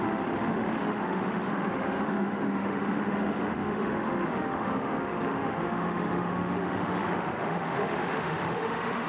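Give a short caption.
A pack of Bomber-class stock cars racing together, their engines running loud and steady.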